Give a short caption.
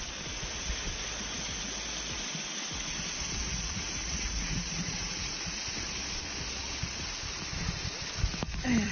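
Waterfall pouring onto rock close by: a steady rush of falling water, with an uneven low rumble underneath.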